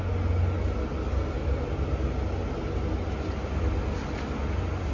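Engine idling, a steady low rumble.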